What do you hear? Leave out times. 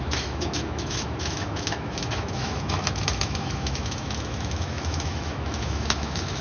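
Arc welding on a steel rebar frame against a dump truck's steel side gate: the arc crackles and sputters in long runs.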